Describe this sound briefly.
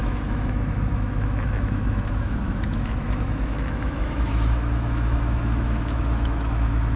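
Steady low drone of an engine running, with a few faint ticks over it.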